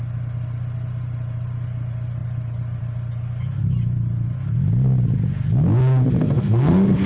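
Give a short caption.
Holden VZ Commodore's 3.6-litre V6 heard at the chrome tip of its custom 2.25-inch cat-back exhaust, which has a centre resonator.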